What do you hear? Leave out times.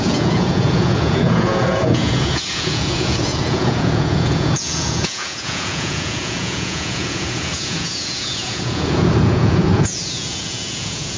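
Fully electric extrusion blow molding machine cycling, its machine noise broken by long hissing blasts of compressed air.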